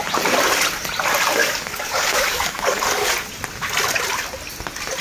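Shallow floodwater splashing as someone wades through it, a surge of splashing with each step, roughly once a second.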